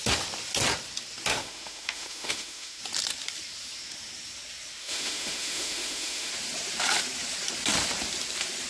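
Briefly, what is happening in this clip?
Machete chopping at bamboo and woody branches.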